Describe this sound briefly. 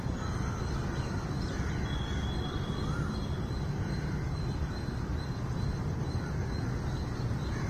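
Birds calling, with crow-like caws, over a steady low hum of city traffic.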